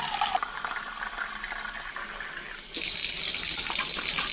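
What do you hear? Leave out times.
Kitchen tap water running over and through a Dyson Micro 1.5kg vacuum's filter held under the stream, splashing into the sink.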